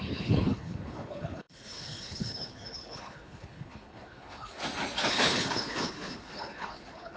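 Running noise of a DEMU passenger train heard from its open door at speed: a steady rumble and wheel clatter, with a thin high wheel squeal a couple of times and a louder swell of rail noise about four and a half seconds in.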